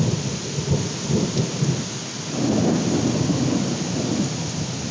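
Steady rain falling with a constant hiss, and thunder rumbling low under it: a roll starting just after the start and a stronger, longer swell about two and a half seconds in.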